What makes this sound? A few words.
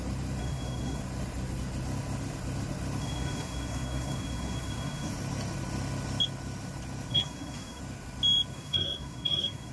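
boat engine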